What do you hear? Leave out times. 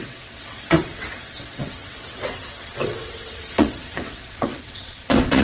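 Hamburger chopper knocking and scraping in a stainless-steel frying pan as it breaks up browning ground pork sausage. Scattered single taps.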